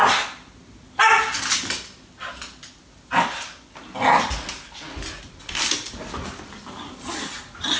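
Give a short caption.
Two dogs at rough play, a boxer-lab mix puppy and a cairn terrier-schnauzer mix, giving short barks at irregular intervals.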